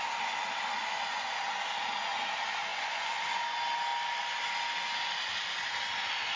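Model diesel locomotive's sound decoder through its small built-in speaker: a steady, tinny hissing drone with no bass and a faint thin whine near 1 kHz.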